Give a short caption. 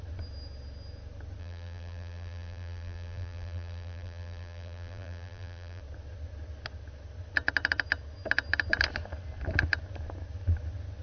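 Engine drone of a 4WD heard from inside its cab while driving slowly over a rough dirt track, with frequent clicks and rattles as the vehicle jolts over the ground.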